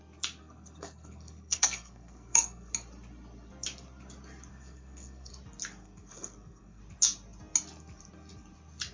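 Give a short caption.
Close-miked eating sounds: a metal spoon clinking against a glass bowl of sauteed pechay broth, mixed with wet mouth clicks of chewing. About a dozen sharp irregular clicks.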